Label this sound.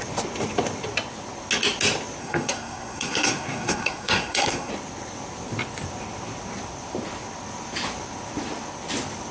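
spanner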